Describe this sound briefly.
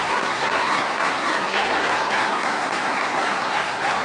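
Audience applauding.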